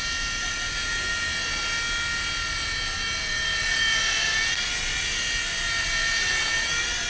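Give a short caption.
WLtoys V911 micro RC helicopter hovering: a steady high-pitched electric-motor whine from its main and tail motors and rotors, the pitch wavering a little as the throttle changes.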